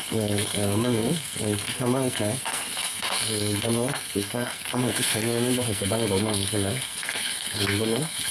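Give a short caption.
Battered chicken skin sizzling in hot oil in a shallow iron pan: a steady high hiss with scattered sharp pops. A low, wavering, voice-like hum comes and goes underneath.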